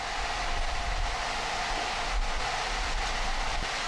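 Wind buffeting the microphone outdoors: a loud, gusting low rumble over a steady hum.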